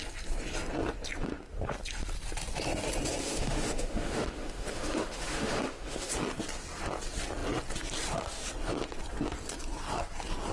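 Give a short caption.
Purple block ice coated in matcha milk powder crunching as it is bitten and chewed: a dense, continuous run of crisp cracks.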